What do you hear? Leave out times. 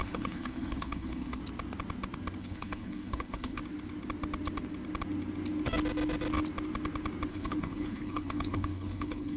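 Motor vehicle engines running: a steady low drone holding one pitch.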